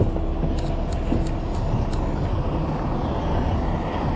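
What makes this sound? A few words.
bus engine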